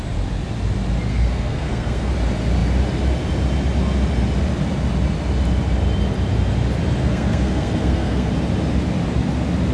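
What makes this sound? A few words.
road traffic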